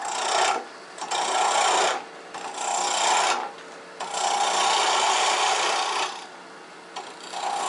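Small bowl gouge cutting a wooden block that spins off-axis on a lathe at high speed. The cut comes in five passes of one to two seconds each, with the lathe's steady running heard between them. Because the block is mounted off its axis, the tool is cutting a lot of air.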